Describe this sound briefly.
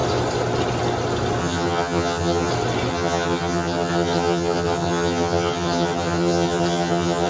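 Electrolux LF10 10.2 kg top-loading washing machine in its spin cycle: the motor and drive run with a steady low hum as the basket spins.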